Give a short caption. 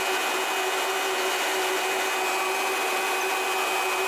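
Carrier 30GT chiller running: a steady mechanical hiss and hum with a few steady whining tones, unbroken throughout.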